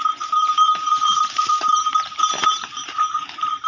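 Bullock cart hauling a heavy load of hay: a continuous, pulsing high-pitched ringing tone with many quick clicks and knocks from the moving cart and the bullocks.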